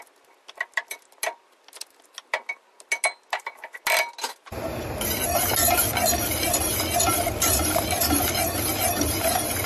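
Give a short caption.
Sparse, irregular light clicks and ticks.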